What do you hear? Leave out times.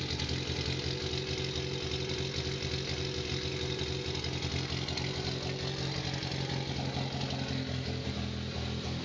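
Turbocharged VW Corrado 16-valve four-cylinder engine with a Garrett GT3076 turbo, idling steadily.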